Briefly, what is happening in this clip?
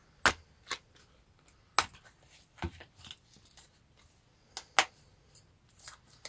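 Leather business card holders and business cards being handled: a dozen or so sharp clicks and taps, scattered irregularly.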